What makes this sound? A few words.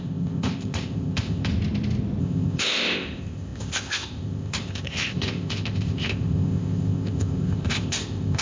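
rifle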